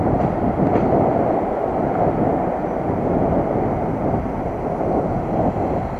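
Wind buffeting the microphone and road rumble while riding a bicycle along a street: a steady low rumbling noise.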